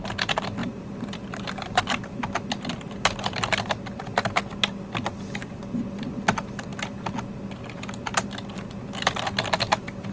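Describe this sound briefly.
Typing on a computer keyboard: short bursts of rapid keystrokes with single key presses between them, over a faint steady hum.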